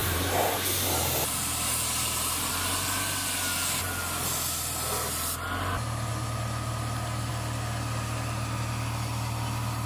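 Spray-painting rig running: a steady motor hum under the loud hiss of a paint spray gun. The sound changes abruptly about a second in and again about five and a half seconds in.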